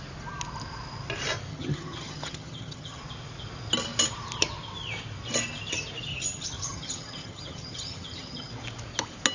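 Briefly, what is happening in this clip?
A metal spoon clinking and scraping against a bowl and a banana leaf as sticky rice and jackfruit are spooned out, in scattered sharp taps. Behind it a steady high insect drone and a few short bird chirps.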